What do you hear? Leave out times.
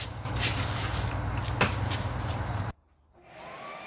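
Rough scraping and clattering at a plastic bucket.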